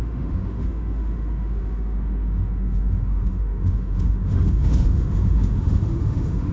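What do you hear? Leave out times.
An Opel Astra H on the move, a steady low rumble of engine and road noise.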